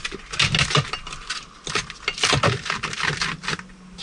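Hands handling and pressing on a belt 3D printer's black conveyor belt, a quick run of small clicks, taps and rustles.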